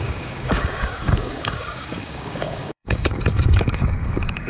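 A small stream running over rocks, a steady rushing with a few knocks. About three seconds in, this cuts to footsteps on a dirt and gravel path, irregular crunching steps with low thuds.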